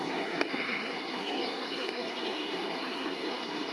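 River Barle in flood, brown water rushing steadily through and around the stone slabs of a clapper bridge. A small bird calls over it in runs of quick, high chirps.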